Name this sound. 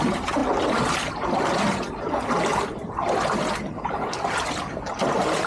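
water splashing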